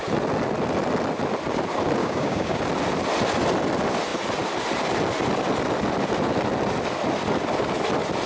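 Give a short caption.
Passenger coaches of the 22865 Mumbai LTT–Puri Superfast Express running at speed, heard from on board. The wheels on the rails and the rushing air make a steady, even noise.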